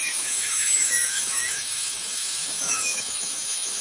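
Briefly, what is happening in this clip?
Angle grinder with an abrasive disc grinding the steel of a forged knife blade: a steady hiss of the disc on the steel, with the motor's whine wavering up and down as the pressure on the blade changes.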